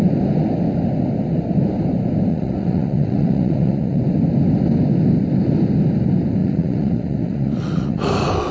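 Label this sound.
breathing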